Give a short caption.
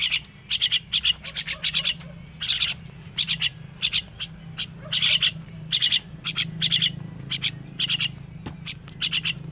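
Young crested mynas giving short begging calls over and over, in quick runs of several calls.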